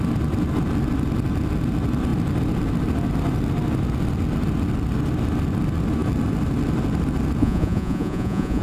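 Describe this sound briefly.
Cabin noise of a Boeing 747-400 in flight after takeoff: engines and rushing air heard through the fuselage as a loud, even, deep rumble, with a faint steady hum above it.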